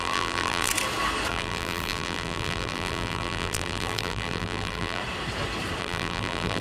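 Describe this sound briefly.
Steady running noise of a Taiwan Railways blue passenger-coach train, heard from an open coach window.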